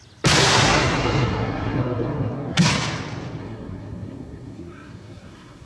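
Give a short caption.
Aerial salute firework shells bursting overhead.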